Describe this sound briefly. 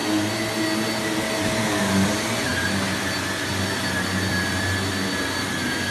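Bagless upright vacuum cleaner running steadily over a rug, its motor hum and high whine continuous, with the pitch wavering slightly as it is pushed back and forth.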